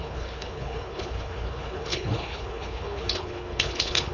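Small plastic clicks and taps as a plastic accessory clip is handled on a DeWalt gyroscopic screwdriver and a hex bit is tried in it. The clicks are scattered, with a cluster of sharper ones in the second half, over a faint steady hum.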